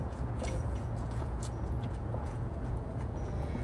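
Yoked team of American Milking Devon oxen walking on packed dirt: faint, scattered hoof steps over a steady low rumble.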